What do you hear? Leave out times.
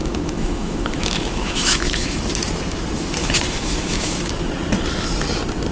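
Pages and paper flaps of a lift-the-flap picture book being handled and turned, giving faint scattered rustles and a few light clicks.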